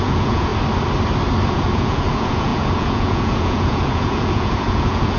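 Diesel locomotive engines idling: a steady low rumble that does not change.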